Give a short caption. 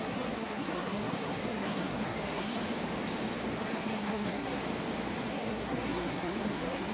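Loud, steady machinery drone: a constant rushing hum with an uneven low throb underneath.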